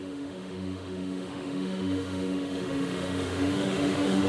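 Scag Cheetah zero-turn mower running with its cutting deck engaged, getting steadily louder as it drives closer.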